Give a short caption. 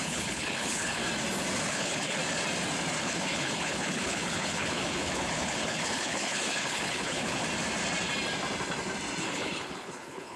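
Freight train of tank cars and open wagons rolling past at close range, its wheels clattering on the rails.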